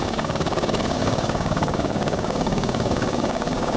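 Sikorsky S-61 Nuri helicopter coming in to land, low and drawing closer: the rapid, steady chop of its five-blade main rotor over the sound of its twin turboshaft engines.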